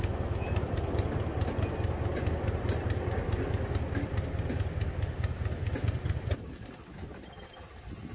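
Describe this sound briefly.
Ruston diesel shunting locomotive 466629 running under power as it moves a wagon past, a steady low engine drone.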